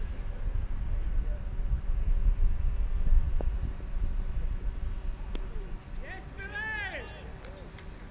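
Outdoor cricket-ground sound with wind rumbling on the microphone through the first part. A single sharp knock about five and a half seconds in, as a delivery comes through to the batsman and wicketkeeper, is followed by a few high calls from the players on the field.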